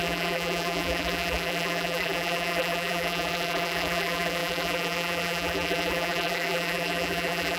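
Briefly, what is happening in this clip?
Tractor engine running steadily under load, driving a chaff cutter that chops rice straw and blows the chaff out: a loud, even machine drone with a constant high whine.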